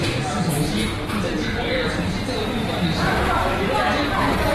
Zhongshan Rd., 羅東鎮中山里 - Motorcycle repair shop
Motorcycle repair shop